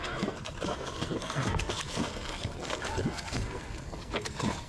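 Water splashing and sloshing at the side of a boat, with many irregular knocks and thumps, as a big hooked amberjack is brought to the boatside.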